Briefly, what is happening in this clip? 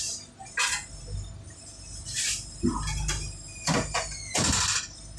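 Scattered knocks, scrapes and rustles of handling work in an open display freezer cabinet.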